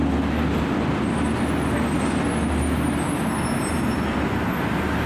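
City transit bus engine running with a steady low drone as a bus turns and pulls along the street close by, over general traffic noise.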